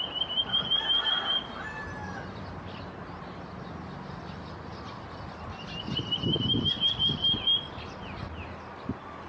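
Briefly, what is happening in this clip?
Common Iora (Aegithina tiphia) calling.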